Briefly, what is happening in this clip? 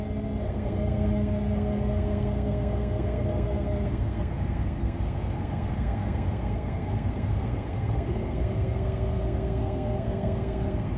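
Scania K310UA articulated bus under way, heard from inside the cabin: a steady rumble of engine and road noise, with whining tones that fade in and out several times.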